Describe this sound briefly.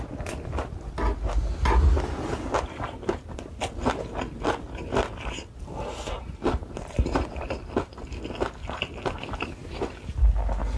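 Close-miked chewing and biting: soft glass-noodle japchae and crunchy battered fried peppers, in many small irregular crisp crackles and clicks, with a few dull low thumps.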